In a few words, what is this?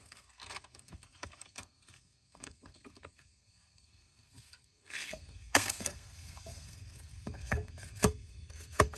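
hand tool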